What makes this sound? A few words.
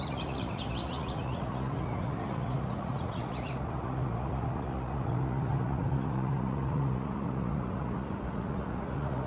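traffic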